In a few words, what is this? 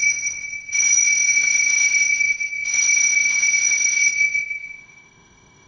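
altar bells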